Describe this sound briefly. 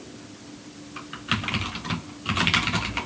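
Typing on a computer keyboard.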